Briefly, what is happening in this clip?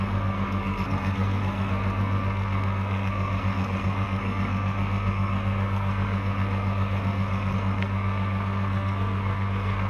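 Kawasaki 440A two-stroke twin engine of a Cumulus motorglider running steadily under power with its propeller, during takeoff and climb-out. The engine note is loud and holds one even pitch throughout.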